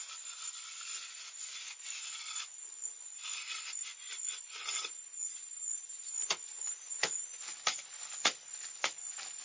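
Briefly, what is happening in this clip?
Outdoor ambience.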